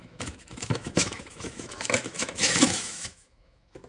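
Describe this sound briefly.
A sealed cardboard shipping case being opened: packing tape slit and torn, and the cardboard flaps pulled back. Four longer rasping tears stand out among smaller scrapes, clicks and knocks.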